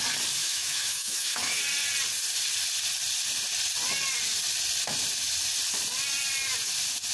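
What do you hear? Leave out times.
Shrimp frying in hot oil in a wok: a steady sizzle while a spatula stirs them. Faint calls rise and fall in the background several times.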